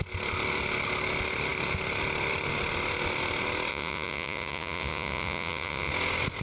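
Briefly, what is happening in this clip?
Racing kart's single-cylinder engine running hard, heard from on board, its pitch rising and falling as the kart speeds up on the straights and slows for the corners, with several brief dips in loudness.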